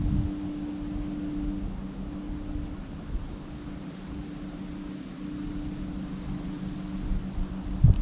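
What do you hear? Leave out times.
Gusty wind buffeting the camera microphone as a low rumble.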